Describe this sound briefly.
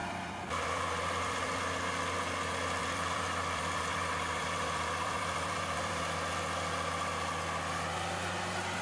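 Tractor diesel engine running steadily.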